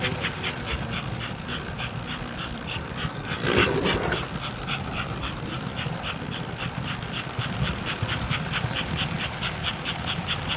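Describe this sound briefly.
Live steam model locomotive running, its exhaust chuffing in a fast, even rhythm.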